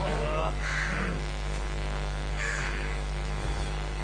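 Two faint crow caws about a second and a half apart, over a low steady hum from the sound system.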